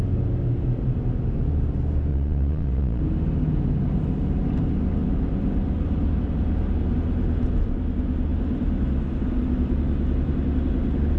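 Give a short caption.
Car engine and road noise heard from inside the cabin: the car sits at a steady idle.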